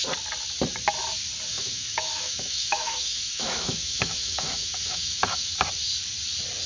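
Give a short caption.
A chorus of cicadas, a steady high buzz throughout.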